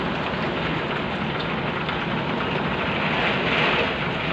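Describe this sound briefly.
Heavy storm rain and wind lashing against a window pane.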